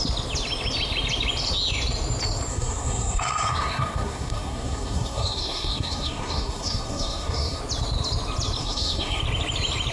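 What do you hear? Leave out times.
Songbirds singing: repeated quick trilled phrases, several with a high rising note, over a low steady rumble.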